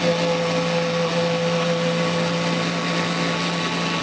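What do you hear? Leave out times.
CNC router spindle running steadily while carving expanded polystyrene foam.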